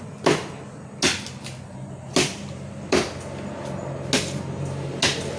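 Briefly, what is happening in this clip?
Bolo (machete) chopping into the wood of a santol tree.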